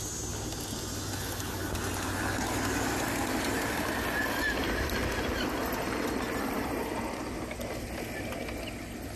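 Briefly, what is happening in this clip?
Large-scale garden-railway diesel locomotive and boxcars rolling past on brass track.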